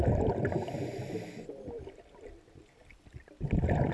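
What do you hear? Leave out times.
Scuba diver breathing through a regulator underwater.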